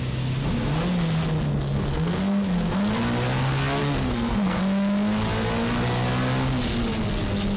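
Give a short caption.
Race car engine under load on a chassis dynamometer during a tuning pull.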